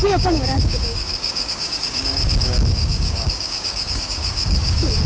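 Steady, high-pitched chirring of insects, with wind buffeting the microphone as a heavy rumble. Faint distant voices come through briefly near the start and again near the end.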